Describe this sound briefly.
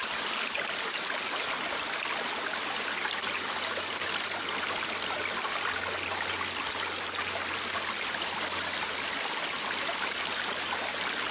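Creek water rushing steadily through and around a fluid bed gold sluice, with a few faint knocks.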